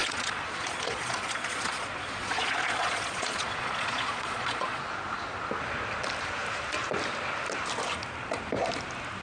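Hands squishing raw fish pieces through a wet spice marinade in a stainless steel bowl, with many scattered light clicks and taps.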